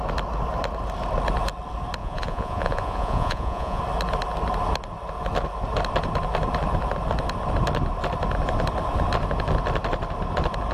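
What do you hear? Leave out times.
Wind rushing over the microphone of an action camera on a moving road bicycle, loud and steady, mixed with road noise from the tyres and scattered small clicks and rattles from road vibration.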